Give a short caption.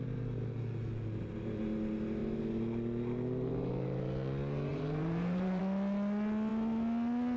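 Yamaha MT-09 SP's three-cylinder engine heard from the saddle, revs climbing on the throttle and falling away as it rolls off into bends, with a few sudden drops in pitch at gear changes. A steady rush of wind runs underneath.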